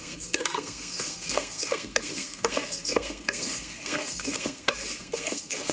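Wooden spatula stirring roasted vermicelli in hot ghee in a metal pot: repeated scrapes and clicks against the pot over a light sizzle, as the vermicelli is warmed through.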